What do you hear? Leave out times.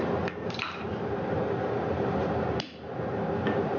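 Hammer blows on a hand-held chisel cutting radial gill lines into a hot wrought iron disc on the anvil, forming the underside of a forged mushroom cap. A few scattered strikes come first.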